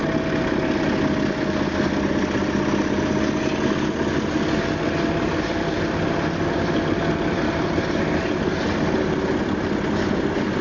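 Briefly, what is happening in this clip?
Sulzer 12LDA28 twelve-cylinder diesel engine of a 060-DA (LDE2100) diesel-electric locomotive running hard under power, heard from beside the engine hood at the cab window.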